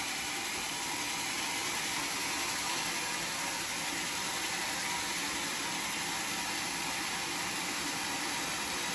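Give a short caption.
Sawmill machinery running steadily: a constant mechanical drone and hiss.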